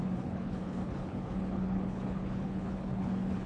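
Moving city public-transport vehicle heard from inside the passenger cabin: a steady rumble with a steady low hum.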